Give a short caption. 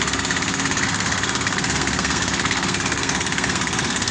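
Engines of a small portable borehole drilling rig and its mud pump running steadily under load while the bit drills and drilling mud is circulated.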